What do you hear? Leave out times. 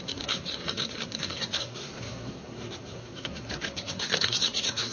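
Pressed gold eyeshadow being scraped and crumbled out of its compact pan with a small tool: bursts of dry scratching strokes, with a few sharp clicks.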